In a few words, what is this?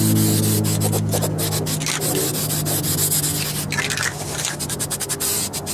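footsteps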